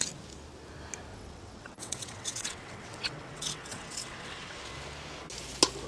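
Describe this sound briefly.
Raw sturgeon chunks being handled and pushed onto steel skewers.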